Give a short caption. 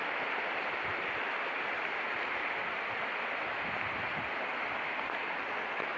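Shallow, rocky river running over stones.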